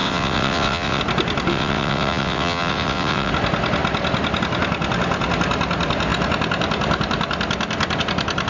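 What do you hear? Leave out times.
Farm tractor engines running steadily near idle, at an even level throughout.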